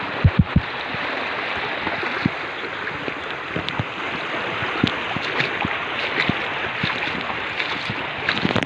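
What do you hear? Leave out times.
A fast-flowing river rushing steadily.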